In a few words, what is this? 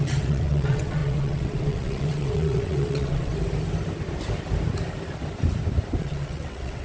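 traffic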